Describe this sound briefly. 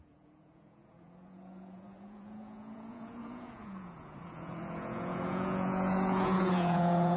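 Toyota AE86 with an HKS sport exhaust accelerating toward and past, its four-cylinder engine note climbing in pitch through the gears with two drops at the upshifts.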